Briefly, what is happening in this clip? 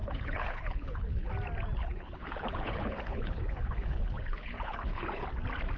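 Water sloshing and splashing right at the microphone as a swimmer floating on his back moves his hands and feet, in short irregular splashes over a steady low rumble of wind on the microphone.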